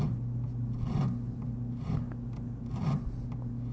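Sandpaper wrapped around a popsicle stick rubbed over the end of a guitar fret, a soft scratchy stroke about once a second as the fret end is rounded and dressed. A steady low hum runs underneath.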